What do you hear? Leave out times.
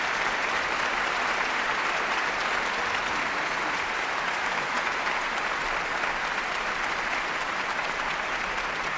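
A crowd applauding.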